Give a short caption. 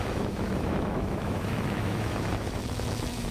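3DR Solo quadcopter's motors and propellers running, heard from its onboard camera as a loud hum over rushing wind noise.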